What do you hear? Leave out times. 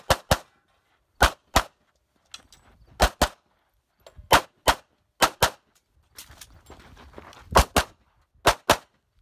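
Rapid pistol fire on a practical shooting stage: about thirty shots, many in quick pairs, with a metallic ringing of steel targets being hit among the first few shots.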